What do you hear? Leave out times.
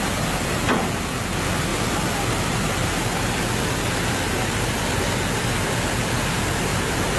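Steady rush of a muddy waterfall of floodwater pouring down a hillside onto the road.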